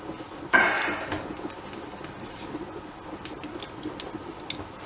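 Small tools and metal parts being handled on a worktop: a short scrape a little under a second in, then scattered faint clicks as a caliper is set against a brass regulator part.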